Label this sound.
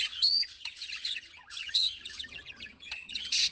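budgerigar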